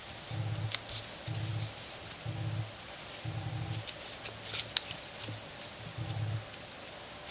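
Soft crackles and rustles of a square of origami paper being folded and creased by hand, over a low hum that pulses about once a second.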